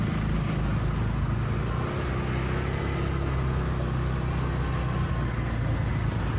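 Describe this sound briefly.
Street traffic: motor scooters running and passing close by over a continuous low rumble of traffic.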